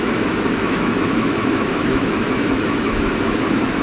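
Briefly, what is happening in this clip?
Steady room noise: an even hum and hiss that does not change.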